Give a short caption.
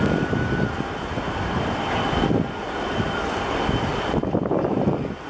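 Wind buffeting the microphone in uneven gusts.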